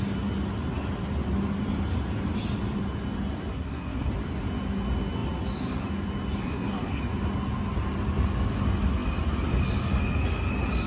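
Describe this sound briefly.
E531 series AC/DC electric multiple unit standing at the platform with a steady hum.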